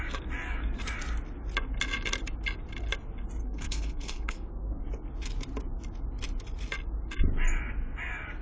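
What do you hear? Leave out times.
A blue tit pecking at sunflower seeds on a wooden feeder tray: quick runs of sharp taps and clicks.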